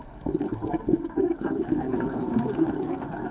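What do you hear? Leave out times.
Scuba diver breathing through a regulator underwater.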